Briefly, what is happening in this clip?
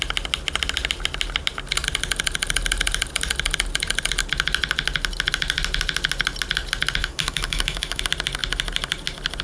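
Fast typing on a mechanical keyboard with light tactile switches, heard as a quiet, rapid run of key clacks. It comes in several takes split by brief pauses, moving from stock Cotton Candy switches to lubed Akko Ocean Blue switches to lubed Cotton Candy switches.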